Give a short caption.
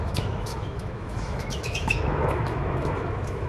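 Steady low rumble of a jet airliner flying low overhead, with sharp pops of tennis balls struck by rackets during a doubles rally and a few short high squeaks.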